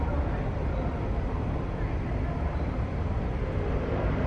112台灣台北市北投區學園路1號國立臺北藝術大學圖書館 - the sound around the pond
recording in the flower bud
18 October 2012, ~16:00